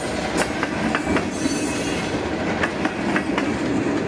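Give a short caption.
Loaded freight cars (covered hoppers, a tank car and gondolas) rolling past close by at speed: a steady rumble of steel wheels on rail, with clacking over the rail joints and occasional wheel squeal.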